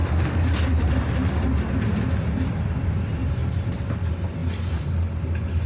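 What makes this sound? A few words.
vehicle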